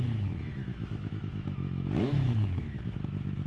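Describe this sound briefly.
Triumph three-cylinder motorcycle engine running through a Zard aftermarket exhaust.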